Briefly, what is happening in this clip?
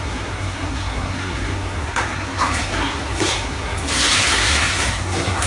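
Corrugated cardboard model handled in the hands: light clicks and rustles of cardboard.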